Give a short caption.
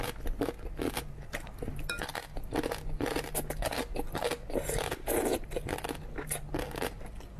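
Close-miked chewing of crisp gongcai (dried celtuce-stem strips), a rapid, continuous run of wet crunches and crackles.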